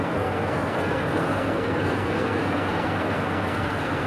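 Ferry boat's engine running steadily, a loud even rumble with no let-up.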